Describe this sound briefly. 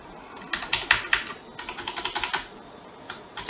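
Computer keyboard typing.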